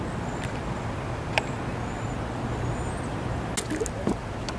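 Steady rush of a stream's cold running water, with a sharp click about a second in and a few more clicks near the end.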